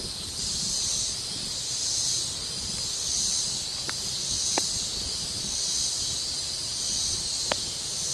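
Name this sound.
insects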